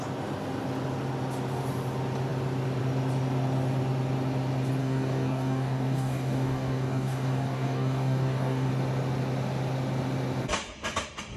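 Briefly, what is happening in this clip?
Peterbilt semi-truck's diesel engine running steadily as the tractor-trailer backs up toward the loading dock, growing louder as it comes closer.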